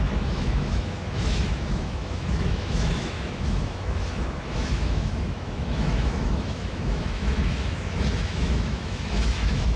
Litvínov, Czech Republic - Gas flares in the wind, Unipetrol, Litvinov
Totally surrounded by kilometers of gleaming pipes, towers and storage tanks.